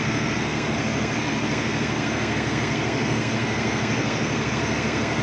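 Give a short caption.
Turbocharged Perkins diesel engine of a 150 kVA generator set running just after a cold start.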